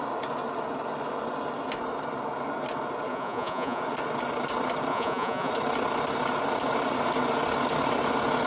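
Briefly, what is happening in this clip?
Optimus pressurized liquid-fuel stove burner running with a steady rushing sound, pressurized with a mini pump and giving a strong flame.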